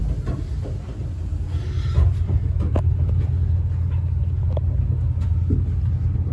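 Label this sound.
train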